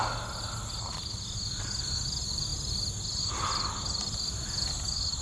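Insects chirping in an even, repeating pulse, over a steady low rumble.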